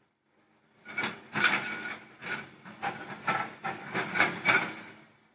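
Excavator working rock in a white-stone quarry: a run of irregular clanks and knocks of metal on rock, about two a second, starting about half a second in, pausing, and starting again near the end.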